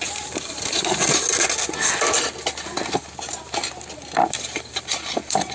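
A thin wire worked around the wall of a plastic drink bottle to cut it: the plastic crackles and crinkles with scattered sharp clicks, the sharpest about four and a half seconds in.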